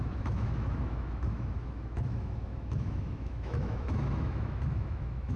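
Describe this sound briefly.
A basketball being dribbled and bouncing on the court during a one-on-one game, a run of repeated low thuds with now and then a louder impact.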